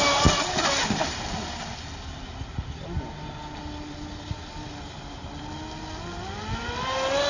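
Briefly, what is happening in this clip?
An RC speedboat's 56 mm brushless electric motor whining at speed on a 6S battery setup.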